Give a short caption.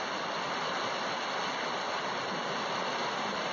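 River water rushing through a shallow rapid, churning white over submerged stones: a steady rush of water.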